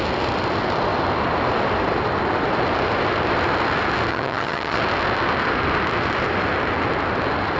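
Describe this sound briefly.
RS-25 liquid hydrogen/oxygen rocket engine firing steadily on a test stand.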